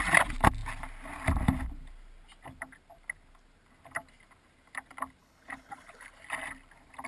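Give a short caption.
Water splashing and lapping against the nose of a wooden paddleboard, close to the waterline.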